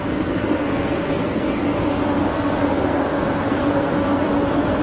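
Steady hum of a building's air-conditioning or ventilation system: an even rushing noise with a constant low drone.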